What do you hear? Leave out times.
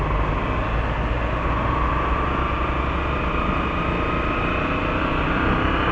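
Small single-cylinder motorcycle engine running at a steady cruising speed, heard from the rider's helmet with wind noise.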